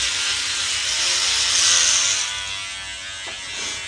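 Electric hair clippers running with a steady buzz while cutting hair. The hiss of the blades is loudest about two seconds in.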